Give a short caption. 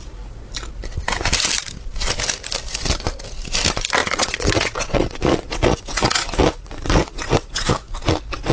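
Hard frozen ice shaped like a corn cob being bitten and chewed close to a clip-on microphone.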